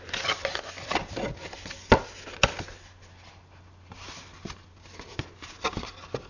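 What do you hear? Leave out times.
Card stock being handled and folded into a pop-up card base: irregular rustling and scraping of the paper.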